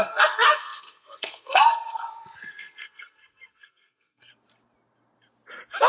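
A man laughing, fading out over about three seconds, with one sharp smack about a second in.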